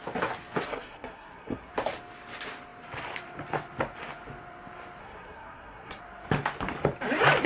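Packing a hard-shell suitcase: clothes and items handled and set inside with scattered soft knocks and rustles. Near the end the case is closed and zipped, the loudest part.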